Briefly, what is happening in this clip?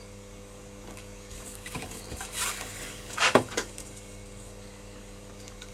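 Steady electrical mains hum, with scattered soft knocks, scrapes and rustles as a plastic set square, pencil and paper strip are moved and laid down on drawing paper.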